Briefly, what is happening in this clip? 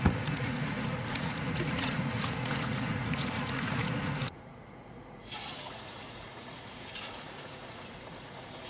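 Hands working chicken pieces through flour in a stainless bowl.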